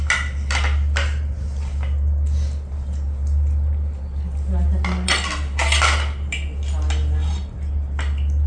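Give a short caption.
Plates and cutlery clinking and clattering on a tiled floor as baby macaques eat and are fed from plates.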